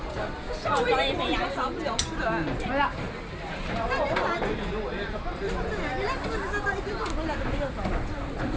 Four archway Road, Shanghai - Walking through the Street
Walking through the Street, Traffic Sound, Walking through the market, Walking inside the old neighborhoods, Binaural recording, Zoom H6+ Soundman OKM II
Huangpu, Shanghai, China